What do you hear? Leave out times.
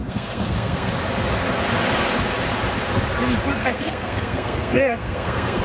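Ocean surf breaking and washing up the beach, with wind rushing on the microphone.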